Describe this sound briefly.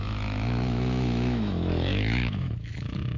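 ATV (quad bike) engines running under way, the revs rising and falling several times.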